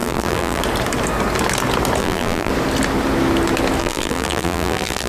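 A plastic snack package crinkling as it is handled, with scattered small crackles, over a faint low hum.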